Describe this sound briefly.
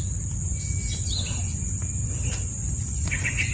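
Outdoor ambience: birds calling in short repeated chirps over a steady high-pitched insect drone, with a low steady rumble underneath.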